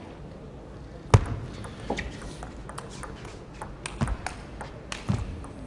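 Table tennis ball clicks: one sharp, loud click about one and a half seconds in, then a few fainter taps, over low hall ambience.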